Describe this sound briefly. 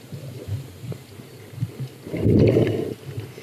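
Muffled underwater rumbling picked up by a camera in its waterproof housing.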